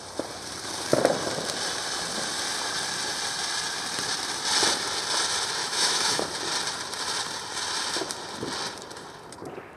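Comet Happy Night pyrotechnic ground fountain burning: a few sharp pops as it gets going, then a steady spray hiss with scattered crackles, which dies away near the end.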